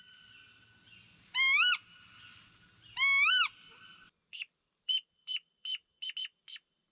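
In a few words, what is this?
duck call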